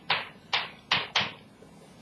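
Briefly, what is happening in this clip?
Chalk writing on a blackboard.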